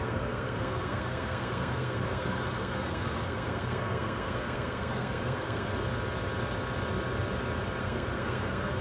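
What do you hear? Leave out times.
Shoe-repair finishing machine running steadily during resoling.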